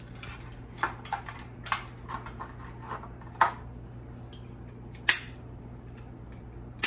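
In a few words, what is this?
wire handling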